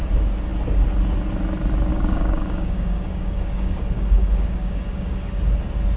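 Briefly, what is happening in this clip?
Low steady rumble of city traffic, heard from inside a car standing at an intersection.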